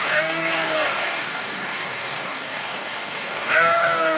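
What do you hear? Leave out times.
Sheep bleating, many short calls one after another, over a steady hiss.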